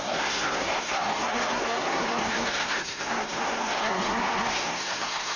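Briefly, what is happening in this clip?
Water spraying in a steady hiss that swells and fades as the jet moves.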